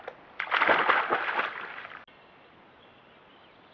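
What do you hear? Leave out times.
European badger pushing through tall grass close to the trail camera: scattered rustles and snapping stems.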